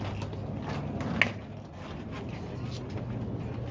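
A pitched baseball smacking into the catcher's mitt: one sharp pop about one and a half seconds in, over a steady low hum.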